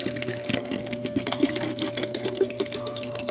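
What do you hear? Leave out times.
Pre-workout powder being mixed into a bottle of cold water: water sloshing and dripping.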